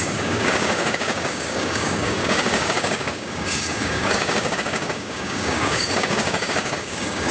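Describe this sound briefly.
Freight train cars rolling through a grade crossing, wheels clattering with occasional high squeals.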